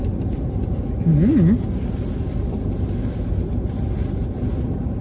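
A steady low background rumble, with a short hummed 'mm-hmm' from a person about a second in.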